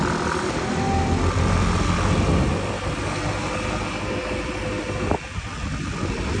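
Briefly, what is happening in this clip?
Riding a Honda Click motor scooter through city traffic: steady engine and road noise, with the engine notes of other vehicles rising and falling as they pass.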